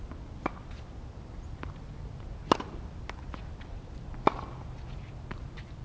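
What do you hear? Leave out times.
Tennis balls being hit in a rally on a hard court: sharp pops of racket strings on the ball and the ball bouncing off the court, four loud ones and several fainter ones, irregularly spaced, over a steady low rumble.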